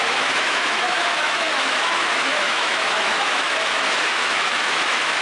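Steady hiss of heavy rain falling on foliage and stone.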